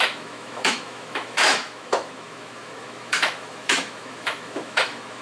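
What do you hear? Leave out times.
Air hockey puck and plastic mallet clacking on the table at an irregular pace, with sharp knocks as the puck is struck and hits the rails.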